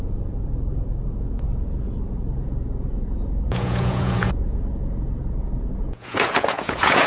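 Low steady rumble inside a stationary car with the engine idling, broken by a short hiss about three and a half seconds in. Near the end the rumble cuts off abruptly and a loud burst of crackling noise takes over.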